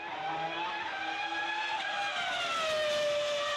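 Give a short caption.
2003 Formula 1 cars' 3.0-litre V10 engines running at very high revs. The shrill engine note falls and climbs again several times as the cars slow for the corner and accelerate out of it, with two cars overlapping at times.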